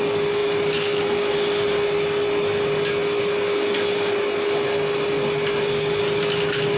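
A steady hum at a single pitch, with a few faint light ticks as dried black raisins are set into glass bowls.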